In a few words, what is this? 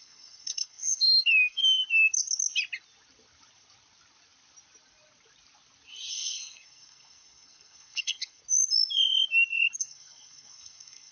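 flycatcher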